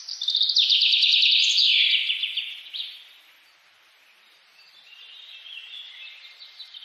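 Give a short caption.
A songbird singing.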